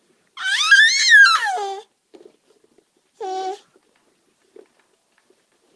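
Baby vocalising: a long, high-pitched squeal that rises and falls in pitch, then a short cry about a second and a half later.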